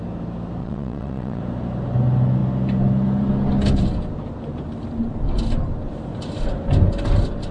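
Toyota Proace diesel van heard from inside the cab while driving: a low engine and road rumble, with a clearer engine hum for a couple of seconds about a third of the way in. A few short knocks and clicks come later, the loudest near the end.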